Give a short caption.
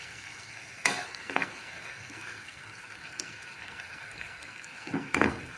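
Chunky tomato sauce sizzling in a pan while a spoon stirs it, scraping and knocking against the pan now and then.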